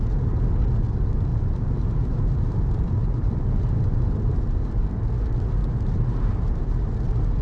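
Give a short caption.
A car driving: a steady low rumble of engine and road noise that holds even throughout, with a faint steady whine above it.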